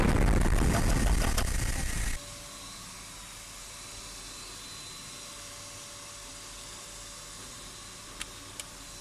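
Portable high-pressure PCP compressor running loud at the end of a fill to about 280 bar, then switched off abruptly about two and a half seconds in. A low steady hum with a thin whine remains, with two small clicks near the end.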